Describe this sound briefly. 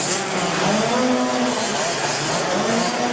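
Several small motocross bikes' engines running and revving up and down, their overlapping engine notes rising and falling.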